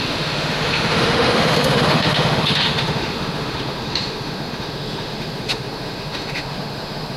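An engine swells and fades over about three seconds, with a cluster of sharp clicks at its loudest and a few single clicks later.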